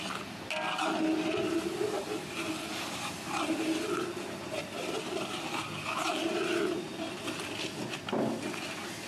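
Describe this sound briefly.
A metal ladle stirring and scraping around a wok of bubbling, frying brown sauce, with clinks against the pan.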